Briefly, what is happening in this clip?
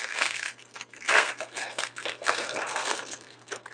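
Clear plastic wrap around a metal rack rail crinkling and crackling as hands pull and tear at it, in irregular bursts.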